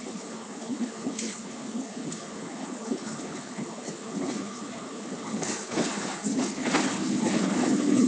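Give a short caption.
Passenger train running on the rails, its wheels clicking over rail joints and points.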